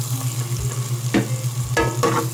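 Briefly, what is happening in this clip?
Chopped onion and garlic sizzling in butter in a metal pan while a metal spatula stirs them, scraping and knocking against the pan several times at an irregular pace. A steady low hum runs underneath.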